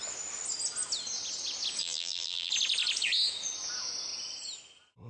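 Songbirds singing: high whistled notes, then one bird's fast trill of many even notes ending in a downward flourish about three and a half seconds in, with other calls after it. The birdsong fades in and stops abruptly shortly before the end.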